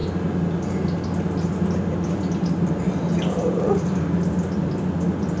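Batter-coated balls deep-frying in a large wok of hot oil, sizzling and crackling steadily, over a steady low hum.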